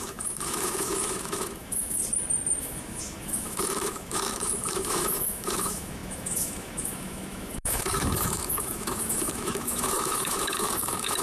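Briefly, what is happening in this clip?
Dense, jangling high-pitched twittering and clicking of forest birds around the nest.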